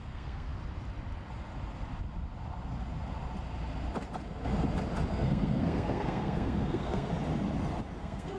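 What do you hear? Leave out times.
Vintage NZR Standard railcar RM31 running past at close range.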